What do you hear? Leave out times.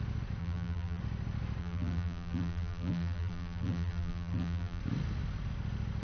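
KTM 790 Duke's parallel-twin engine idling steadily while stopped.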